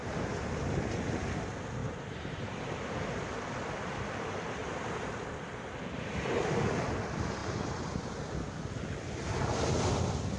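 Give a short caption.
Small sea waves breaking and washing up over a sandy shore in a steady surf wash, with wind buffeting the microphone.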